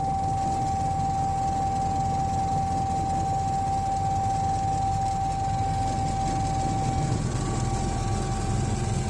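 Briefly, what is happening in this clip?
Sikorsky S-76 helicopter heard from inside the cockpit: a steady high whine over a constant low drone from the engines and rotors, on approach to an offshore rig's helideck.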